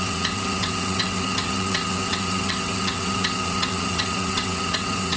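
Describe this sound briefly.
Cow milking machine running: the vacuum pump's steady hum with the pulsator ticking regularly.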